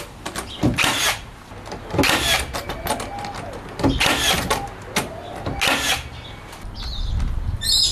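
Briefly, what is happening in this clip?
HiKOKI 36V metal connector nailer firing nails through galvanised steel hurricane-tie brackets into timber joists.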